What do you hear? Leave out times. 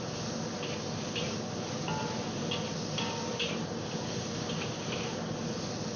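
Beef slices sizzling in a hot wok while a spatula stirs and tosses them, with frequent short clinks and scrapes of the spatula against the pan.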